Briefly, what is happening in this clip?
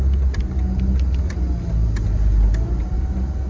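Low, steady rumble of a car driving slowly, heard from inside the cabin.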